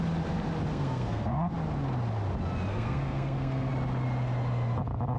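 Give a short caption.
Onboard sound of a Formula Mazda race car's rotary engine at racing speed.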